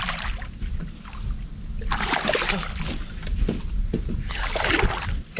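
Water splashing in three bursts as a hooked largemouth bass thrashes at the surface beside the boat hull, over a steady low rumble.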